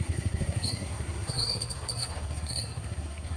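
Motorcycle engine running close by, an uneven low rumble, with several short high-pitched chirps over it.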